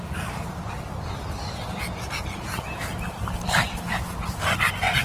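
A Boston terrier and a pug playing over a tennis ball, making faint short breathy noises with a few louder ones in the second half.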